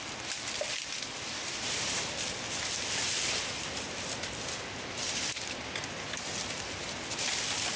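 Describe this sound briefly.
Large knife chopping green bamboo stalks.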